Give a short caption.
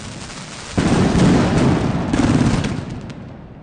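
Consumer fireworks going off in a dense barrage of rapid crackles and bangs.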